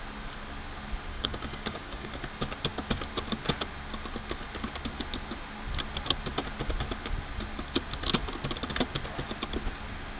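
Typing on a computer keyboard: irregular key clicks beginning about a second in, over a steady low hum.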